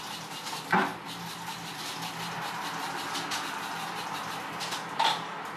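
Handling noise from working over a bare headliner board with a plastic spray bottle: two sharp knocks about four seconds apart, the first louder, over a steady faint hiss.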